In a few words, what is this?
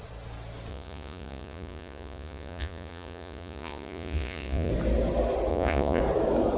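wind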